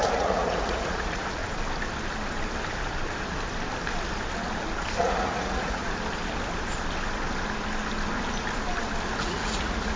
Wetlands area and elevated boardwalk, Heritage Park Trail, Smyrna, GA, USA - Next to the creek
A recording from a small observation platform overlooking Nickajack Creek. The mics were tied around a wooden support facing towards the creek. You can hear the faint sound of water as people walk the trail. A child moves in close to the recording rig, but thankfully nothing is disturbed.
[Tascam DR-100mkiii w/ Primo EM-272 omni mics]